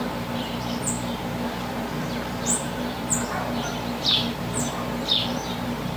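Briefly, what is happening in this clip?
Small birds chirping.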